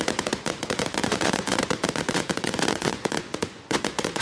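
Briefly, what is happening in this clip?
Fireworks display.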